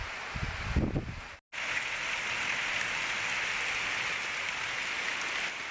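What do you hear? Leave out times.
Heavy rain pouring down and splashing on waterlogged ground and puddles, a dense steady hiss.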